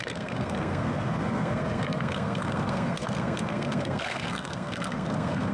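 Outdoor propane burner under a stockpot running with a steady low rush, scattered with light crackles and clicks as a plastic shrink bag holding a chicken is dipped into the hot water.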